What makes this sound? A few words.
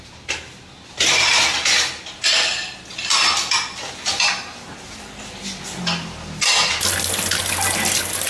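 footsteps, tap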